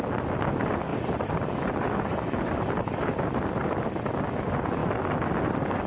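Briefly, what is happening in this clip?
Steady wind noise buffeting the microphone at the open window of a moving passenger train, over the continuous running noise of the coaches on the track.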